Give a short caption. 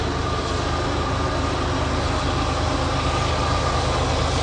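Union Pacific westbound intermodal train passing, led by three diesel locomotives running under power.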